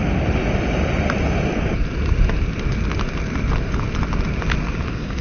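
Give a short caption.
Whitebait fritter frying in a pan on a portable gas stove: a steady sizzle with scattered small pops and crackles, and wind rumbling on the microphone.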